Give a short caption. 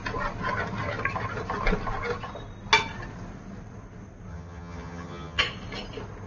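A spoon stirring and scraping spiced masala as it roasts in a pan, with several sharp clinks of the spoon against the pan.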